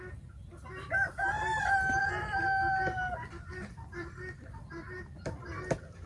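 A rooster crows once, a single long call of about two seconds beginning about a second in, over the continual clucking of chickens. Two sharp clicks, one near the start and one about five and a half seconds in.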